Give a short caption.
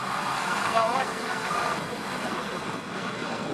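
An off-road vehicle straining in a bog, heard as a steady rush of engine and mud noise.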